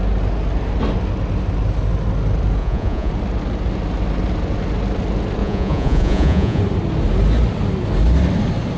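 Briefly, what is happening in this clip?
A heavy diesel engine idling steadily.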